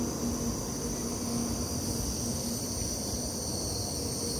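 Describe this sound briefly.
Tokaido Shinkansen train rolling into the platform and slowing to a stop, with a steady low rumble from the passing cars.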